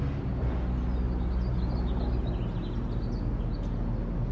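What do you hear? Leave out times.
Steady low hum of a car engine and road noise.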